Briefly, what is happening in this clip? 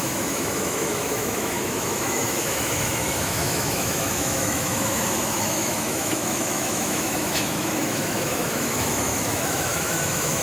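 Steady cabin noise of a Boeing 737 MAX 8 airliner in flight: an even rush of airflow and engine noise, heard from inside the cabin.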